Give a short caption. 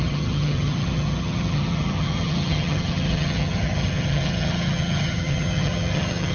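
Class 52 'Western' diesel-hydraulic locomotive D1062 Western Courier.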